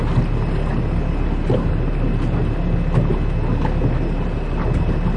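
Small boat moving along a rocky shoreline: a steady low rumble, with water slapping and splashing against the hull and wind on the microphone.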